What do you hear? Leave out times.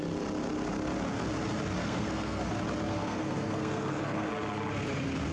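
Sakai ER501F road milling machine grinding off the old asphalt surface: a loud, steady diesel drone and rumble with a dense hiss from the cutting work.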